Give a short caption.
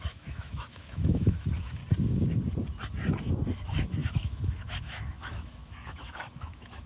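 French bulldog rolling on its back in grass: the dog's breathing in uneven bursts and the crackly rustle of grass under it.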